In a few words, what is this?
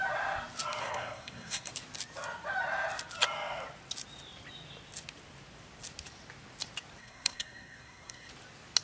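rooster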